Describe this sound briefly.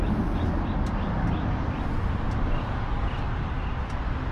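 Steady low outdoor rumble of background noise, with no distinct events.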